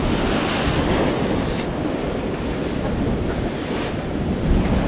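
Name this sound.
waves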